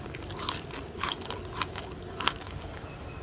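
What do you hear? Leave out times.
Crunching and chewing of rainbow-sprinkle-coated biscuit sticks.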